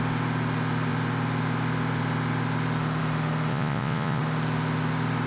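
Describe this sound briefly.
Mopar 440 big-block V8 running steadily, a constant loud drone with no change in engine speed, while its new camshaft is being run in.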